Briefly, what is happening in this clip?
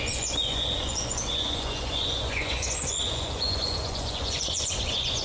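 Songbirds singing together in a dense chorus of overlapping chirps and fast trills, over a low steady background noise.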